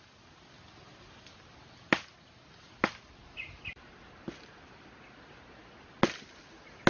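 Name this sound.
chopping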